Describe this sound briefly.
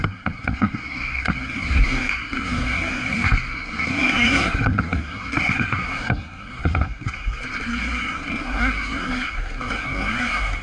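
Dirt bike engine being ridden hard, its pitch rising and falling again and again as the throttle is worked and gears change.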